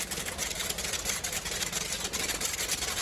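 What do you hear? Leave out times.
A steady engine running at low power throughout, with no change in pitch or level, and voices in the background.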